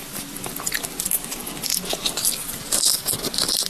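Close-miked peeling of a raw red shrimp by hand: small crackling clicks of shell coming apart, denser about three seconds in as the shrimp reaches the mouth, with wet mouth and biting sounds.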